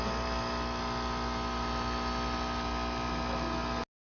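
Single-serve coffee machine's pump humming steadily as it brews coffee into a cup.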